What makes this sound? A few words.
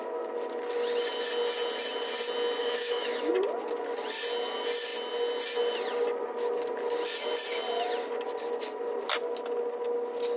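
wood lathe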